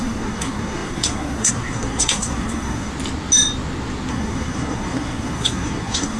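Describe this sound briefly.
Wet chewing and lip smacks of a person eating rice and chicken curry.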